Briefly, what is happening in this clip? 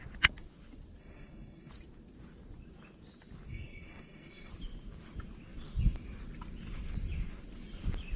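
Footsteps on a sandy dirt trail.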